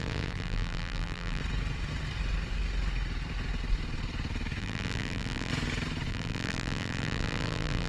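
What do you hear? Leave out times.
Dirt bike engine heard from on board the bike, running and revving up and down as it rides over rough ground, with the bike clattering over bumps.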